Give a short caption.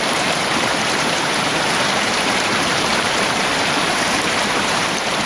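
Small creek running and splashing down little cascades over rocks: a steady rush of water.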